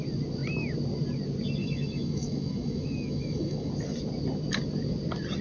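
Marsh-side outdoor ambience: a steady low hum and a steady high, insect-like whine, with scattered short bird chirps and a few faint clicks.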